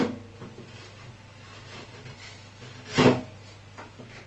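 A cut MDF panel being lowered and slotted into the front slot of a Black & Decker Workmate 800-series bench. There is a short wooden knock at the start and a louder knock a little over three seconds in, with faint rubbing in between.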